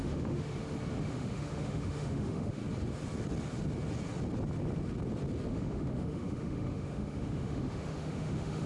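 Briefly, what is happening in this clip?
Wind rushing over an action camera's microphone on a moving motorcycle, with the Yamaha Tracer 900's three-cylinder engine running steadily underneath at an even cruising speed.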